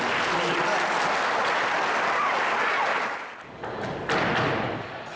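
Audience applause, dense and steady for about four seconds, dipping and then swelling again briefly near the end.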